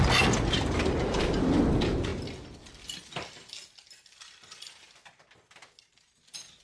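A loud rumble that dies away over about three seconds, followed by faint, scattered mechanical clicks and rattles.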